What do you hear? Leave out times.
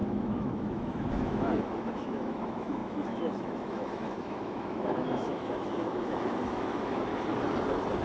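Motorboats running at speed past the shore.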